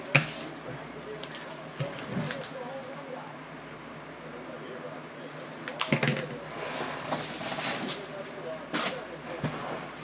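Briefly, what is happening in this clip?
Foil trading-card pack wrappers crinkling and cards being handled on a tabletop, in several short rustling bursts.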